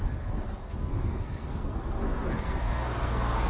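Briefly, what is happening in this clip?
Wind buffeting a bicycle-mounted GoPro's microphone over the rumble of bike tyres on asphalt, with scattered clicks and rattles from the bike.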